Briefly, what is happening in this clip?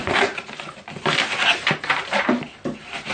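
A cardboard shipping box being opened by hand: a blade scoring along the packing tape, the tape peeling away, and the cardboard flaps scraping and rustling. It comes as a string of short scrapes and taps with a few longer tearing stretches.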